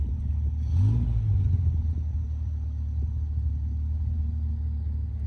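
Thai long-tail boat engine running with a steady low drone, briefly revving up about a second in.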